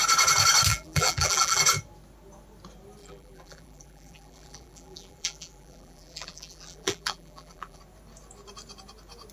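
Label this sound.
soldering iron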